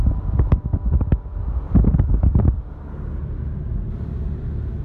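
Car driving, heard from inside the cabin: low road and engine rumble with wind buffeting the microphone. A run of sharp knocks comes in the first three seconds, then it settles to a steady rumble.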